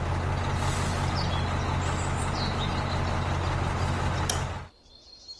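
Small electric motor of a miniature toy concrete mixer turning its drum of concrete mix, a steady hum with a rattling noise over it. It is switched off with a click a little before the end and winds down quickly.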